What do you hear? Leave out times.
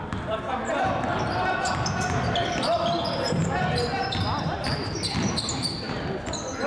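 Basketball game in a gymnasium: a ball bouncing on the hardwood floor, with players and onlookers calling out and talking, all echoing in the hall.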